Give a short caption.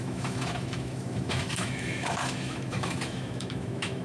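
Handheld spirit box being handled, its buttons pressed: a string of short, sharp clicks at uneven spacing.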